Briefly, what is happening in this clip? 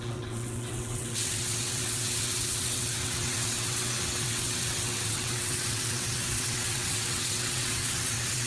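Gravity-feed spray gun spraying clear coat on compressed air.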